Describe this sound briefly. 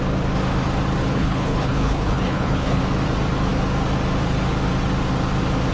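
An engine running steadily at one constant speed, a continuous low droning hum with no change in pitch.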